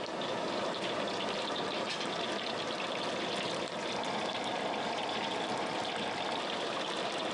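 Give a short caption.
Steady sizzling and gas-burner rush from stir-frying in a large wok.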